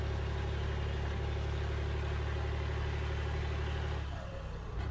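Scania 112 truck's diesel engine running steadily under way, with a steady whine above the engine note; near the end the engine note drops away briefly and then picks up again.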